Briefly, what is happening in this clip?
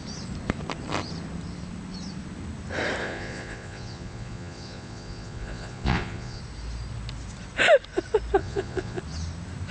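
Border Collie puppy chewing a pinecone.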